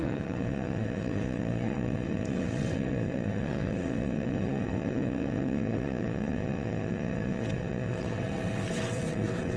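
Steady electrical hum in a quiet room, with a few faint rustles near the end.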